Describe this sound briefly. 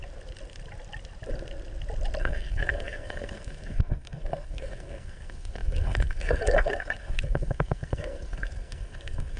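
Water sloshing and gurgling around a snorkeller's underwater camera.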